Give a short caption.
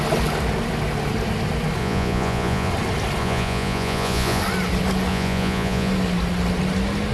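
Small waves washing onto a sandy beach.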